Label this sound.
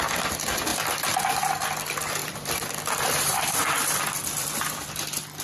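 jigsaw puzzle pieces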